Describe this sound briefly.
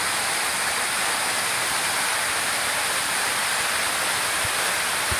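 Norvan Falls, a thin waterfall running low in the summer heat, pouring into its rock pool: a steady hiss of falling water, with a few faint knocks.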